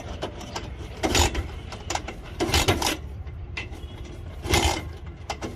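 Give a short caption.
Rajdoot GTS 175's single-cylinder two-stroke engine being kick-started: several kicks, each a short burst.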